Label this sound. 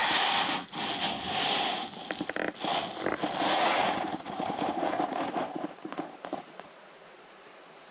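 handling noise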